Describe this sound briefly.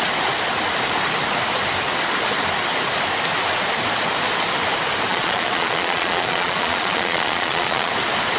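A stream running steadily, with water rushing in an even, unbroken wash.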